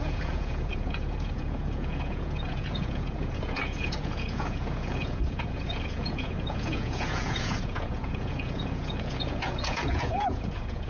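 Vintage military Jeep's engine running at low speed on a rough, stony forest track, with scattered knocks and rattles from the body and suspension and one sharp thump about five and a half seconds in.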